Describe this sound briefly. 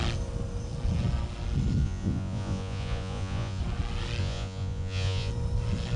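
Align T-REX 450L electric RC helicopter flying aerobatics: the KDE450FX motor and rotor head give a steady whine held at a governed 3,500 rpm.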